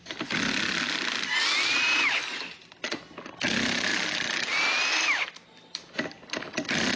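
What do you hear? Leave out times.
Cordless impact gun hammering on a wheel lug nut in four bursts. Each of the first three starts with a short rising whine as the motor spins up, and the last burst is the longest. The nut is not breaking loose.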